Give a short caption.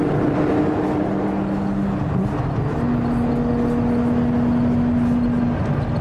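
VW Vento VR6's 2.8-litre six-cylinder engine pulling hard at motorway speed, heard from inside the cabin with road and wind noise.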